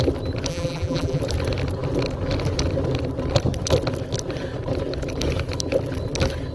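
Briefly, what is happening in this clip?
Bicycle riding slowly over cobblestones: a constant rattling clatter of irregular knocks as the wheels jolt over the stones.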